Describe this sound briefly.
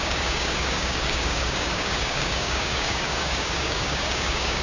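Steady heavy rain, an even hiss with a low rumble underneath.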